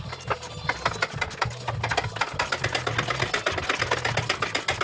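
Ratchet wrench clicking in rapid, even strokes while tightening the center nut of a rear tie rod; the clicks grow denser and louder about two seconds in.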